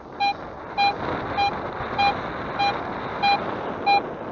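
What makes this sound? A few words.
metal detector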